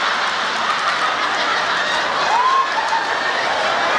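Audience applauding steadily, with a few scattered laughs.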